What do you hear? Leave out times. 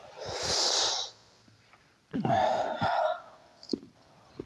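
Close-miked mouth sounds of a smoker.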